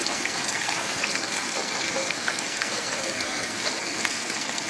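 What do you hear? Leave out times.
Steady rain falling on wet ground, grass and a concrete cistern, an even hiss with scattered sharp ticks of drops landing close by.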